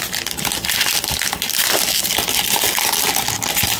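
Foil wrapper of a trading-card pack crinkling rapidly as it is handled, loudest in the middle and dying away near the end.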